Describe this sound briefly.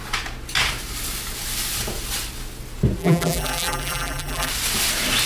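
Things being handled and set down on a kitchen counter: a few knocks and clatters.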